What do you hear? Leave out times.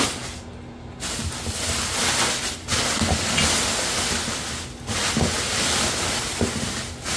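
Bubble wrap and plastic packaging rustling and crinkling as it is handled, with a few sharp knocks.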